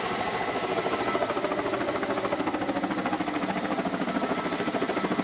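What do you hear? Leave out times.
Kamov Ka-32A11BC coaxial-rotor helicopter hovering: fast rotor chop under a steady high turbine whine from its twin turboshaft engines.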